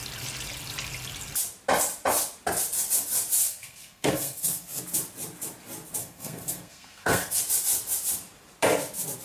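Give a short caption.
A copper printing plate being scrubbed with a white paste and wet down in a tray, with water sounds and a few knocks against the tray.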